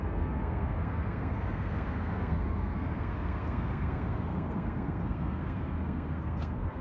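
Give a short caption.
Steady road traffic noise with a constant low rumble.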